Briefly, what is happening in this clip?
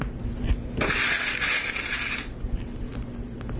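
Hard plastic Lego Technic parts clicking and rattling as pins and panels are handled and pressed together. Scattered clicks run throughout, broken by four longer spells of clattering or scraping.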